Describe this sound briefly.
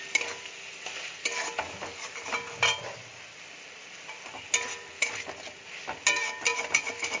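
Metal spatula scraping and knocking against a metal kadai as spiced potato cubes are stir-fried over a steady sizzle of hot oil: the masala being 'koshano', cooked down with turmeric and a ginger–cumin–chilli paste.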